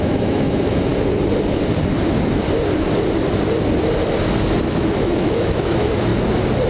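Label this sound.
snowmobile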